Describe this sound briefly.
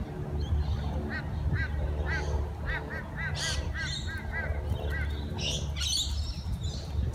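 Birds calling: quick runs of short, arched chirps throughout.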